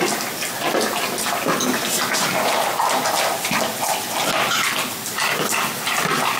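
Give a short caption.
Boxer dog eating from a stainless steel bowl: faint, irregular crunching and clicking as it chews, with the odd clink against the metal bowl.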